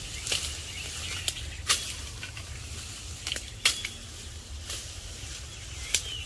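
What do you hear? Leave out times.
Tall reed-like grass stalks and leaves rustling and snapping as they are grabbed, bent and broken off by hand.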